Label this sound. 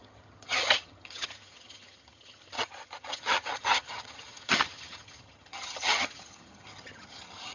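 wine glasses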